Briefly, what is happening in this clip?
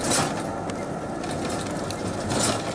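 Steady road and engine noise heard from inside a moving vehicle's cabin.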